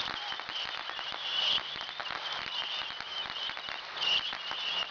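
A dense, irregular crackle of firecrackers going off, many sharp pops a second, with short louder flurries.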